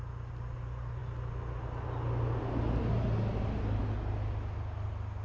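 A vehicle crossing the bridge overhead: its rumble swells to a peak about two and a half seconds in and then fades away, over a steady low hum.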